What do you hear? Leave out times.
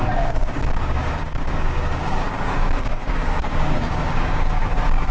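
New Holland TM190's six-cylinder turbo diesel running steadily while the transmission calibrates.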